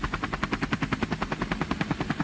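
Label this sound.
chopping pulse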